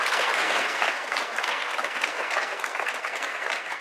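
Congregation applauding, a dense clapping that is loudest in the first second and slowly tapers off.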